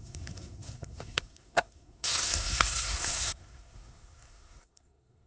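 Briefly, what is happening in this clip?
Meat slices sizzling in a hot steel pan over a campfire.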